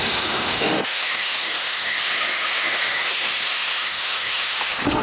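A steady, loud hiss starting about a second in and cutting off suddenly near the end.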